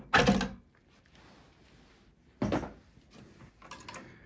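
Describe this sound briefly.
Irregular clicks and knocks of hands working a desktop PC: a graphics card released from its slot clip and pulled out of the slot, with the steel case knocked and shifted about.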